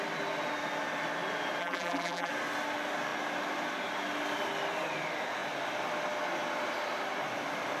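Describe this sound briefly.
Steady electric whirring of a scale RC hydraulic excavator's pump and motors as it digs, with a few slow falling whines.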